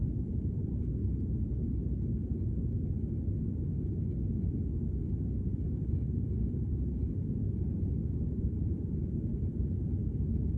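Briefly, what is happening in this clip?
Jet airliner engine and airflow noise heard from inside the passenger cabin: a loud, steady low rumble.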